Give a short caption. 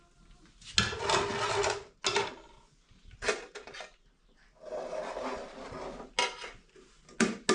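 Metal ladle clinking and scraping against a steel cooking pot, with pots being set down and shifted, in a series of short clanks.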